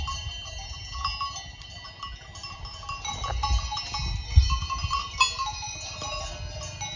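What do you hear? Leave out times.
Cowbells worn by grazing livestock clanking and ringing irregularly and continuously, several bells overlapping, as the animals move and feed. Intermittent low rumbles sit underneath.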